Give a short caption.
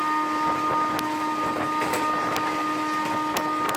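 Indian Railways WAM-4 electric locomotive's air horn sounding in four long, nearly unbroken blasts, the train madly honking, over the rushing wind and wheel-on-rail noise of the passenger train running at about 100 km/h.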